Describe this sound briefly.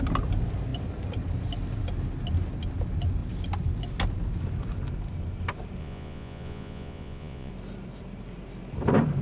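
Inside a car in a rainstorm: a low engine rumble under the rush of wind and rain, with scattered sharp ticks of drops and spray striking the windshield.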